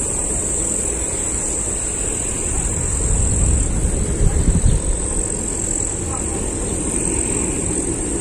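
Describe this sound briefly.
Crickets or bush crickets chirring in a steady, unbroken high-pitched chorus from the grass.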